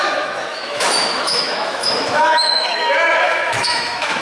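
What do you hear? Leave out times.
Basketball being dribbled on a hardwood gym floor, with many sharp bounces, under the chatter and shouts of players and spectators echoing in a large gymnasium.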